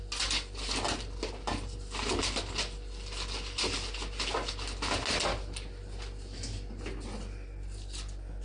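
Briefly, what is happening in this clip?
Kitchen handling sounds from cooking work.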